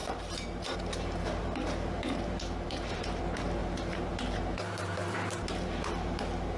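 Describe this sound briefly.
Metal spatulas on a rolled-ice-cream cold plate.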